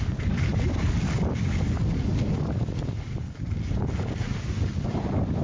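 Wind buffeting the microphone: a loud, gusty rumble strongest in the low end.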